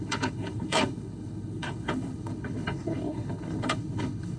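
Handling noises: scattered light clicks and knocks over a low rumble, with one sharp knock about a second in.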